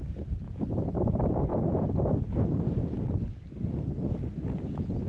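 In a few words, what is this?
wind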